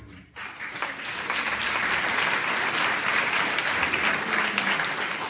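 Audience applauding: the clapping starts about half a second in, swells to a steady level, and begins to die away near the end.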